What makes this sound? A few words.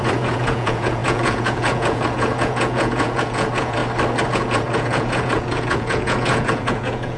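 drill press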